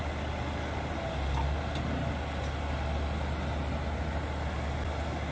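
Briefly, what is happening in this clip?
Crawler excavator's diesel engine running steadily as the machine works and tracks.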